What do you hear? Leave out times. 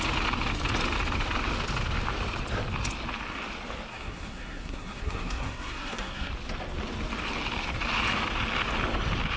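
Wind rushing over an action camera's microphone during a fast mountain-bike descent, mixed with knobby tyres rolling on the dirt trail. Occasional sharp knocks and rattles come from the bike over bumps.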